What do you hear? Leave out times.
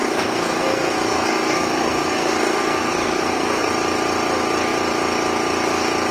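Air Venturi 220-volt high-pressure air compressor running steadily as it pumps up a high-pressure air tank. A fast, even pulsing sits under a constant hum and whine.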